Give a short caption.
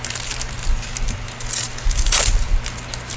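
Trading-card pack wrappers crinkling and crackling as packs are torn open, with the cards being handled and sorted, giving scattered sharp crackles over a steady low hum.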